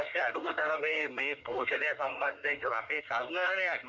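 Speech only: a voice talking without pause.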